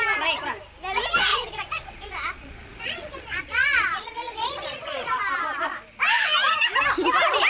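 Children shouting and calling out over one another, with a quieter spell early on and a louder burst of voices about five and a half seconds in.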